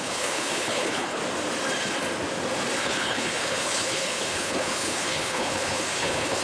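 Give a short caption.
Double-stack container cars of a BNSF freight train passing at speed, steel wheels rumbling and clattering over the rails, with a steady tone running through the noise.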